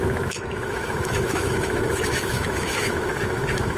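Adjustable wrench tightening a threaded fitting on an air filter/regulator housing: one sharp metallic click about half a second in as the wrench is repositioned, then a few faint ticks over a low steady hum.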